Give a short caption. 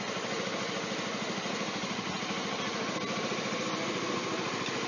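Suzuki Gemma 250 scooter's single-cylinder engine idling steadily through its muffler.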